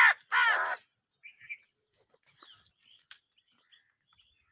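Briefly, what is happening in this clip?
House crows cawing.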